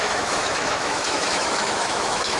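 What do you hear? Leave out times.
Tractor-mounted reaper cutting standing wheat: the tractor engine running steadily under the reaper's dense mechanical clatter, with many sharp ticks and rattles from the cutter bar and conveyor.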